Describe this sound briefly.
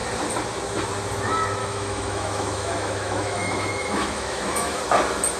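A spatula scraping and stirring flour in a non-stick kadai.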